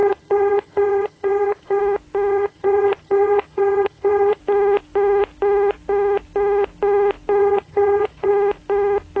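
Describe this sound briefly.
Telephone busy signal.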